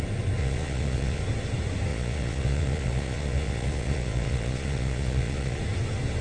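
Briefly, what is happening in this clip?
A steady low rumble, unchanging throughout.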